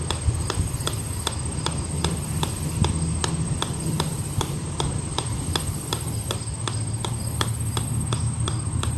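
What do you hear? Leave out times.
Golf ball bouncing again and again off the steel head of an 8-pound sledgehammer, a steady run of light, evenly spaced ticks.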